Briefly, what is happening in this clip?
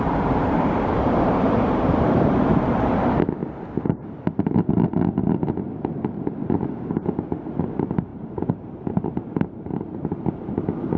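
Distant aerial fireworks bursting in rapid, irregular bangs.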